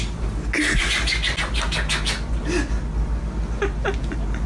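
A person imitating machine-gun fire with their mouth: a rapid string of sharp bursts starting about a second in and lasting about a second and a half, then a few scattered bursts near the end.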